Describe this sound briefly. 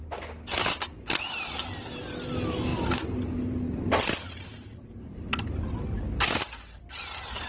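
Irregular metallic clanks and knocks of hand tools and parts on a dismantled truck gearbox, with an engine running in the background.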